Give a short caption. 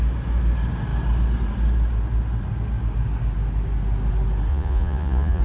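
East Midlands Trains Class 222 Meridian diesel multiple unit drawing slowly along the platform and coming to a stand.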